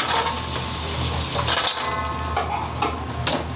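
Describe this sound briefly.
Restaurant kitchen cooking: food sizzling in a pan, with frequent sharp clatter of utensils against cookware over a steady low hum.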